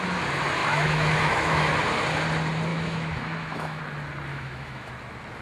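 Opel Corsa race car's engine running hard as the car passes and then pulls away. The sound swells to its loudest about one and a half seconds in and then fades, and the engine note drops out briefly a couple of times.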